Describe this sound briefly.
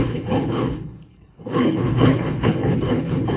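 Tomatoes and dried chile de árbol being ground by hand on a grinding stone.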